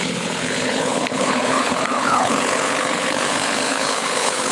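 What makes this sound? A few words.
go-kart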